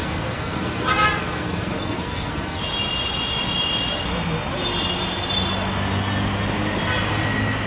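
Street traffic running steadily, with car horns tooting several times.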